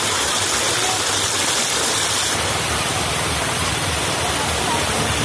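Floodwater rushing and churning as it pours over a submerged bank, a steady hiss of moving water. About two and a half seconds in it drops to a quieter flowing sound, and it cuts off abruptly near the end.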